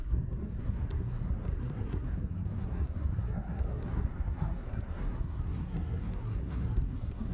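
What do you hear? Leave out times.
Footsteps of someone walking on pavement, with a heavy low rumble and clicks from a handheld camera stabiliser being carried along by its top bar.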